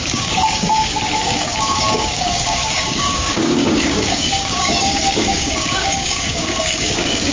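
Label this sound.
goat herd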